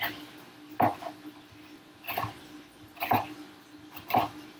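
Kitchen knife slicing a red bell pepper into strips on a plastic cutting board: five short cuts about a second apart, each ending in a sharp knock of the blade on the board, the second the loudest.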